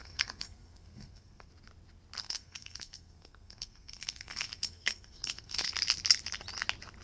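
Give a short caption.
Foil packet of matatabi (silvervine) crinkling and crackling irregularly as a cat bites and licks at it.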